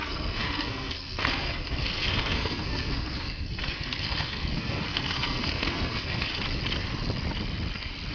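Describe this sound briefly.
Wind rushing over the handlebar-mounted camera's microphone while a mountain bike rolls fast down a dirt and gravel trail, its tyres crunching on the ground, with a few sharp knocks from bumps.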